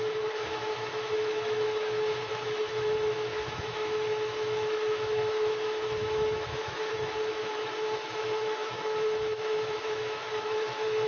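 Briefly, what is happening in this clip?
Steady hum of running machinery with a constant mid-pitched whine that does not change, over irregular low rumbling.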